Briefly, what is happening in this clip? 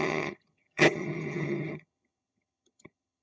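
Matches struck on a matchbox: a quick scratch.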